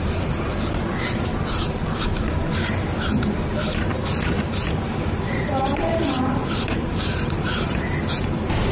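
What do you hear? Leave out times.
A kitchen knife scraping and shaving the peel off a raw green plantain, in a series of short, irregular strokes.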